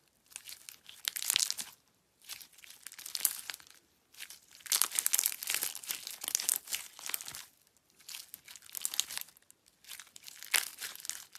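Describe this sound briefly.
Hands squeezing, stretching and pressing clear glitter slime packed with plastic beads and charms.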